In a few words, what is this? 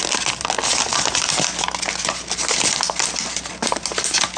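paper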